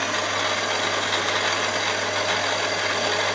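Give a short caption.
Milling machine running steadily, its spindle turning a drill bit that bores the bolt-hole pattern in a solid aluminium block.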